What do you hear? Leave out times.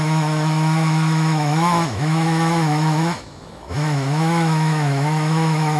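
Two-stroke chainsaw cutting into a honey locust trunk, its engine note wavering under load.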